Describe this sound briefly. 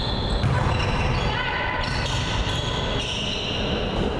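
Volleyball rally in a sports hall: the ball is struck again and again with sharp slaps, shoes squeak on the court floor in short high chirps, and players' voices call out, all echoing in the hall.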